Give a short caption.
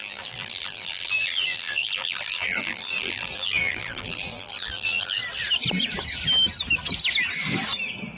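Many small birds chirping and calling at once, a dense, continuous chatter of short high notes and quick whistled sweeps.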